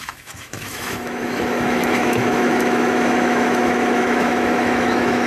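An induction cooktop running: a steady whirring hum with a low, even tone, coming up about a second in and holding. Before that there is faint squelching of hands mixing spice-coated chicken in a steel bowl.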